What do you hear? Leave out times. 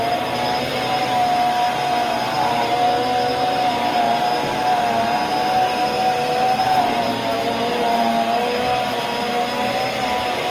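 Bissell upright bagless vacuum cleaner running while pushed over carpet: a steady motor whine over a rushing hiss, its pitch wavering slightly as the load on it changes.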